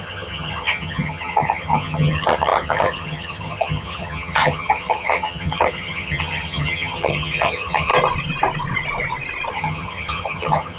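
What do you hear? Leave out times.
Irregular small clicks and taps of a screwdriver turning out screws from a plastic LED TV back cover, with light knocks as hands handle the plastic casing.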